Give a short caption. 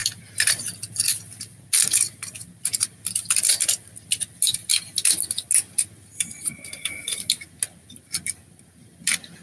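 Plastic clicks, snaps and rattles of a Transformers Siege deluxe Impactor action figure as its joints and parts are twisted and folded from tank mode into robot mode. The clicks come irregularly, often in quick clusters.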